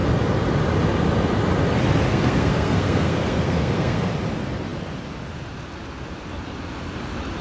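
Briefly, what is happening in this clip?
Steady rush of river water pouring out through a dam's outlet gates, mixed with wind buffeting the microphone.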